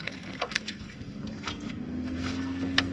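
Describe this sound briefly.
Water lapping and slapping against the hull of a bass boat, with scattered light knocks.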